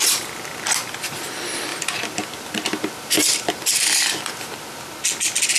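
Metal tool scraping and clicking inside a brass padlock body as it is pushed down to reach the works inside. The sounds are scattered, with a sharp knock about halfway through, a short scrape after it, and a quick run of ticks near the end.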